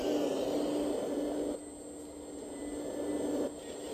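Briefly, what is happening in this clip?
Electric motors of a radio-controlled Liebherr R 970 excavator model running with a steady whine as it digs and swings.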